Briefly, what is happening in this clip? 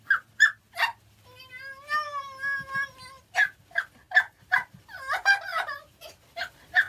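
A ticklish woman squealing and yelping as the sole of her foot is tickled. There are a few long, high held squeals and quick runs of short, sharp yelps.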